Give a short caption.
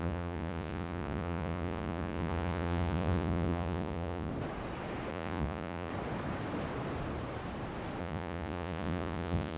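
Whitewater rapids rushing loudly and steadily around a canoe, the noise of churning water close to the microphone.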